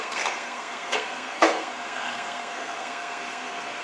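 Cut-out pieces of 3 mm aluminium plate being worked loose by hand, with a few light knocks and one sharp metallic clink with a short ring about one and a half seconds in, over a steady background hum.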